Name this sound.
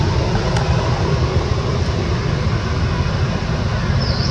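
rumble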